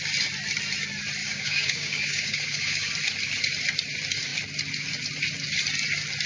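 Squall wind with hail: a steady rush of wind noise peppered with many small sharp clicks of hailstones striking, over a steady low hum.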